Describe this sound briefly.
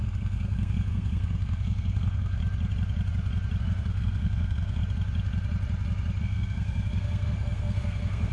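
1969 Corvette's 350 cubic-inch small-block V8 idling steadily through its factory side-pipe exhausts, a deep even pulsing.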